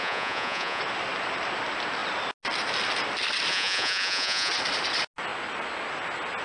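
Steady hiss of a trail camera's microphone, broken three times by short silent gaps. About halfway through, a stretch of dense crackling rustle: a roe deer stepping through dry leaf litter.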